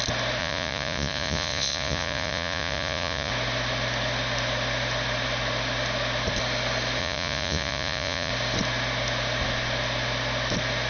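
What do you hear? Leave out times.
Seagate Barracuda ES.2 ST31000640SS 7200 rpm 3.5-inch SAS hard drive spinning with a steady hum and a low steady tone.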